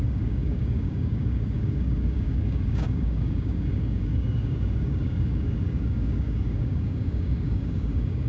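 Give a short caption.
Steady low rumble of engine and airflow noise heard inside the cabin of a Boeing 737-900ER on its approach, from a window seat beside the CFM56-7B engine, with a faint steady tone.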